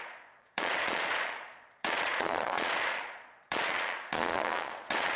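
Handgun fired five times at an uneven pace, each shot followed by a long echo off the walls of the indoor range.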